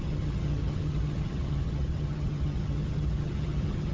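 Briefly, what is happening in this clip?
Helicopter in flight, its engine and rotors running at a steady, unchanging pitch: a loud, even noise with a deep low hum and a couple of steady tones.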